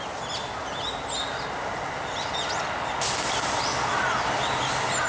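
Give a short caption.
Small birds chirping repeatedly in short high calls over a steady outdoor hiss.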